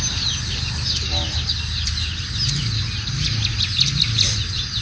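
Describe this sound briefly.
Small birds chirping busily in the background, many short, quick high chirps overlapping, over a steady low rumble.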